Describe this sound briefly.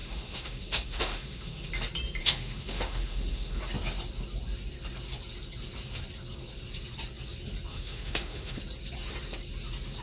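Scattered light clicks and small knocks at irregular moments over a steady low hum and rumble.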